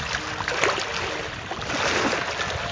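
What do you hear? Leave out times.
Water splashing and sloshing with scattered sharp clicks and knocks, as sea urchin shells are handled in a bucket of water.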